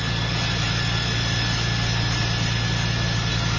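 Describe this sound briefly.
Steady engine drone with a low hum and several high, whining tones.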